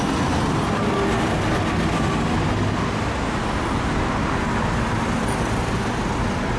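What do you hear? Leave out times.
Road traffic noise.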